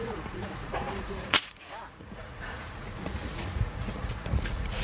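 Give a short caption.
A person speaking briefly, with wind on the microphone.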